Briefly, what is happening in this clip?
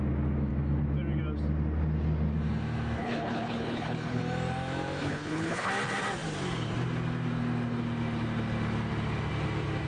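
Car engines running at speed on a street, heard from inside a following car: a steady engine drone.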